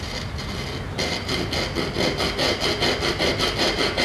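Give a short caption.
Curved-blade hand saw cutting the bow-drill notch into a pine hearth board.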